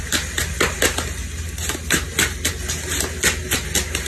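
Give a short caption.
Tarot cards being shuffled and dealt onto a cloth: irregular, quick clicks and snaps of card stock, over a faint steady low hum.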